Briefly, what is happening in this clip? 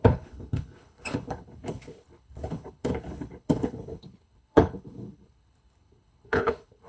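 Knocks and clinks of a blender jar and glass jars being handled and set down on a wooden counter, in irregular separate strikes.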